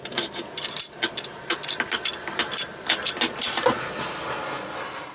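Metal lever door handle and its latch rattling in a quick, irregular run of sharp clicks for about four seconds, with a string tied to the handle. The audio cuts off just before the end.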